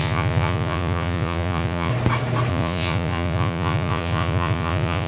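Shar Pei dogs panting in a quick, even rhythm, over a steady low hum.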